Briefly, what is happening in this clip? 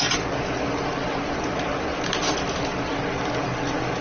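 Scattered light clicks and taps from a plastic-bodied soldering gun being turned over in the hand.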